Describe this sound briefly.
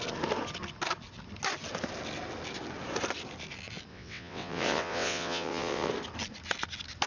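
Skateboard wheels rolling over concrete, with sharp clacks of the board striking the ground during tricks and landings scattered throughout.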